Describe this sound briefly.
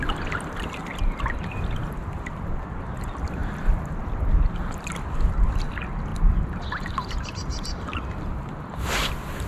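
River water lapping and trickling close to the microphone around a wading angler, many small irregular splashes over a low rumble.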